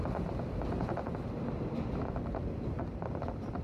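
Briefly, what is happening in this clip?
Diesel railcar running along the line, heard from inside the carriage: a steady rumble of engine and wheels with frequent irregular clacks and rattles from the wheels and bogies over the track.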